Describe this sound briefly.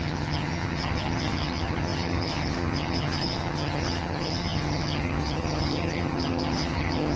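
Birds chirping continuously in the surrounding trees, with many short high calls.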